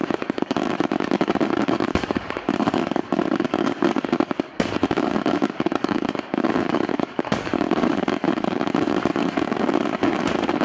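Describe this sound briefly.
Daytime fireworks barrage: a dense, rapid run of firecracker bangs.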